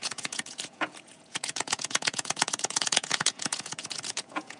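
A deck of Lenormand cards being shuffled by hand, overhand: a fast, continuous run of light card clicks and slaps.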